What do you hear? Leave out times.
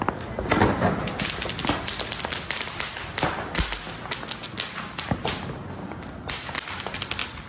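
Ground-lit firework going off.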